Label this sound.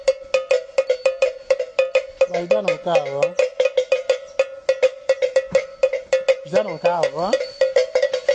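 bell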